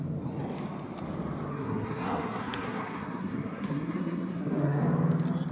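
A car engine on the street as a vehicle drives past, a steady low hum that swells to its loudest about four and a half seconds in, with faint voices of people talking.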